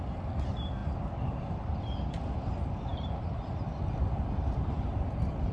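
Steady low rumbling noise, with a few short high chirps between about a second and a half and three seconds in.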